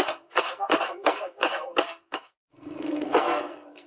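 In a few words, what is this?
forging hammer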